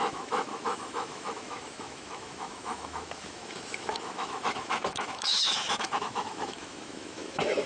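Large dog panting in quick, even breaths, about four a second. About halfway through there is a brief, louder rush of hiss-like noise.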